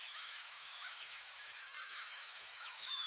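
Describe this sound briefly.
Ambient forest soundscape: a steady, fast-pulsing high insect trill.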